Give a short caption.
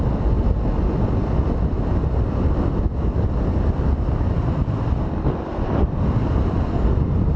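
Yamaha 250 dual-sport motorcycle at highway speed: a steady rush of wind over the microphone, with the single-cylinder engine running steadily underneath.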